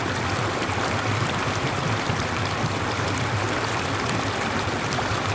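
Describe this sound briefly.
Artificial rain falling steadily from overhead spray pipes onto the people and floor of a rain-bath enclosure: an even, unbroken rush of falling water.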